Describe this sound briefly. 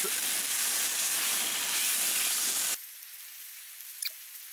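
Roast beef searing in a hot skillet, sizzling loudly with a nice sound.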